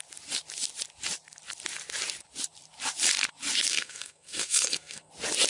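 Hands kneading and pressing floam slime full of foam beads, giving crunchy crackles and sticky squelches in irregular bursts, loudest a few times in the second half.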